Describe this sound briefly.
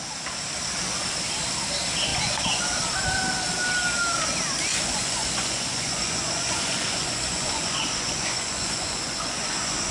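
Forest ambience.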